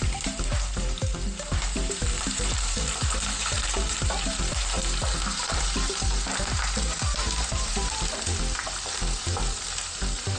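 Chopped onions and green chillies sizzling in hot sunflower oil in a nonstick pan, with many small crackles, while a wooden spatula stirs them and scrapes the pan.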